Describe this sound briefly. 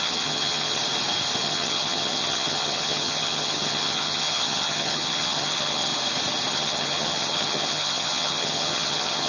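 Large log band saw running steadily: a continuous mechanical whirr with a high whine, holding an even level throughout.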